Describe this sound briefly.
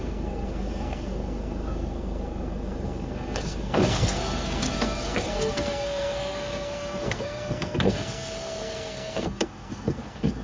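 A car's electric window winding down.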